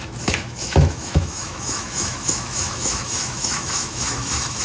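Flour dough, mixed with spices and gin, being worked and stirred in a bowl: rubbing and rhythmic scraping, with a few soft knocks in the first second and a half, the loudest about a second in.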